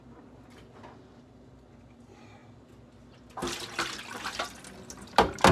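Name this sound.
water pouring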